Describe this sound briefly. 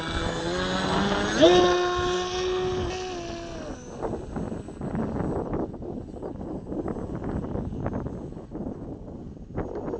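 Electric motor of a radio-controlled model glider whining in flight.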